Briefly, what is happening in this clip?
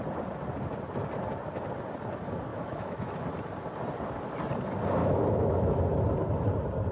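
Electric golf cart driving over a gravel road: a steady rush of tyre crunch and road noise.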